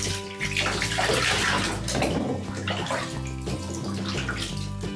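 Bathwater being poured from a plastic bath cup over a doll and splashing into a shallow tub, in several short pours and splashes over the first three seconds.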